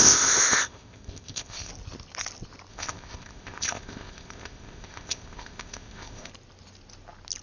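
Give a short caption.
A person eating stir-fried somen noodles, chewing with small wet clicks.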